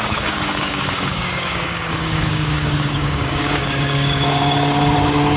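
Kawasaki ZXR250's inline-four engine running under way, its pitch easing down slowly over the first few seconds and then holding steady, with wind rushing past.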